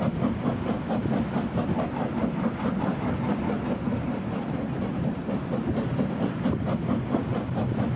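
A train running along the track, its wheels clicking quickly and regularly over the rail joints over a steady hiss.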